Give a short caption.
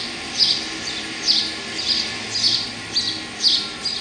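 House sparrow chirping repeatedly.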